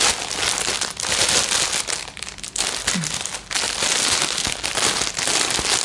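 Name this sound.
plastic bag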